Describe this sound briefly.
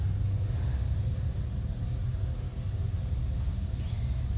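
Low, steady rumbling drone: a horror film's suspense ambience under a tense silent search.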